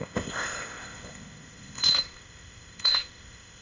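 IMAX B6 LiPo balance charger beeping twice, about a second apart, as its front-panel buttons are pressed. Each beep is short and high-pitched.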